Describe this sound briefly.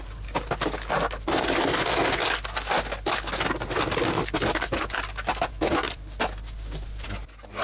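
Plastic makeup items (palettes, pencils, packets of false lashes) being lifted out of a drawer by hand, with many small clicks, knocks and rustles.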